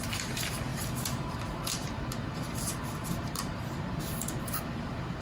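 Trading card being slid into a rigid plastic top loader: light, dry plastic scraping and rustling with scattered small clicks.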